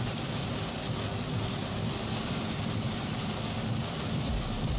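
Heavy rain pelting a vehicle's windshield and roof, heard from inside the cabin while driving: a steady, even hiss.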